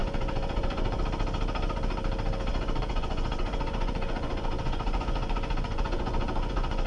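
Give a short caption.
Rail-mounted horizontal rock drill running continuously, hammering into quarry stone as it bores a hole. The drilling noise is loud and steady throughout, with a steady hum under it.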